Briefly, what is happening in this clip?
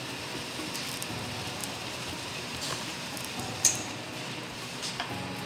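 Steady kitchen room noise with a few light knocks and clicks as dough rounds and a steel rolling pin are handled on a marble board.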